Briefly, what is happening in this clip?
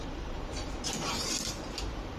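A wire spider skimmer scooping boiled rice and scraping against a metal pot.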